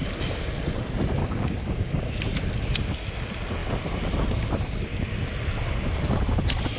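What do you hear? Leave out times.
Steady wind buffeting the microphone as a road bike descends at about 35 to 40 km/h.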